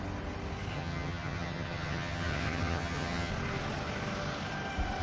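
Road traffic going by: a steady rumble of passing cars and trucks, with a few short low thumps about two and a half seconds apart.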